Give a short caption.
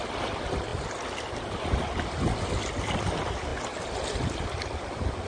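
Wind gusting on the microphone over small waves lapping at a rocky lakeshore.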